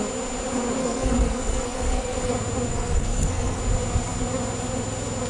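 Honeybees buzzing over an open hive, a steady hum, with a low rumble underneath from about two seconds in.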